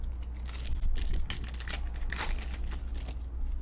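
A trading card pack's wrapper crinkling and tearing as it is ripped open by hand, in irregular crackles, the loudest about halfway through, over a steady low hum.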